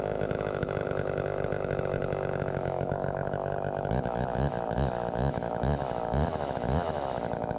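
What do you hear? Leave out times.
1969 Homelite EZ 34cc two-stroke chainsaw being cold-started.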